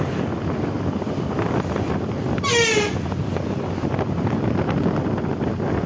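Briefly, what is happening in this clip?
Wind buffeting the microphone of a moving scooter, over a steady rush of road and engine noise.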